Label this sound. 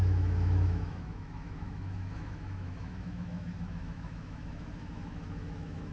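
pickup truck engine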